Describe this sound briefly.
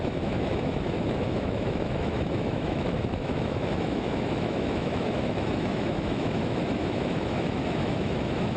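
Steady, loud rush of wind and road noise picked up by a camera mounted on the hood of a moving car.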